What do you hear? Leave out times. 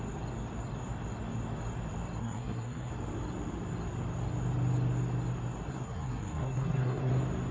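Backyard ambience.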